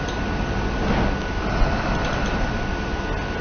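A few faint computer mouse clicks over near silence: one under half a second in and a quick cluster about two seconds in. A faint steady high tone runs underneath.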